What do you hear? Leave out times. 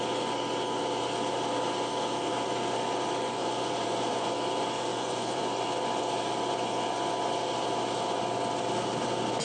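SK11 SWB-300W benchtop band saw running with a steady motor hum, with a few clicks and knocks as the wood is handled.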